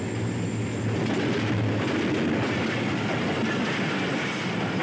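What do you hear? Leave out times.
Pakistan Railways HGMU-30 (GE U30C) diesel locomotive and its passenger coaches passing close by at speed.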